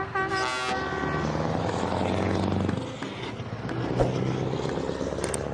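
Large diesel box truck driving past on a road, engine and tyre noise loudest as it goes by, then easing off as it moves away.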